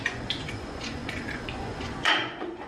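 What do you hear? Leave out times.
Eggs being cracked on the rim of a plastic blender jar.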